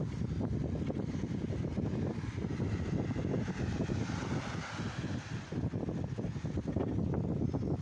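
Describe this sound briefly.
Wind rumbling over the camera microphone of a moving bicycle.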